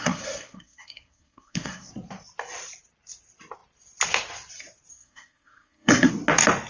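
Scattered clicks and knocks of a screwdriver working the housing screws of a small electric air-horn compressor motor, metal on metal, with a cluster of louder knocks near the end.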